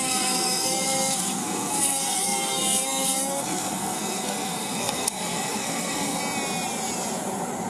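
Electric nail file with a carbide bit running at speed, its whine mixed with the grinding hiss of the bit cutting through a gel nail to shorten it. The grinding eases and stops near the end.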